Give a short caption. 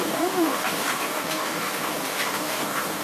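A motorised treadmill running under a person and a large dog walking together on the belt.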